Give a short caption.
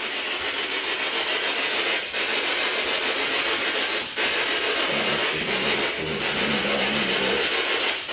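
Spirit box (ghost box) radio static sweeping through stations: a steady hiss broken by brief dropouts, with faint chopped fragments.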